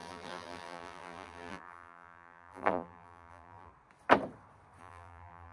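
Wind noise on the microphone for about two seconds, then two sharp wooden knocks about a second and a half apart, the second louder: sawn lumber boards being set down on a board stack.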